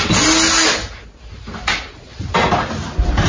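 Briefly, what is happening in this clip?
Cordless drill boring a pilot hole into wooden window trim.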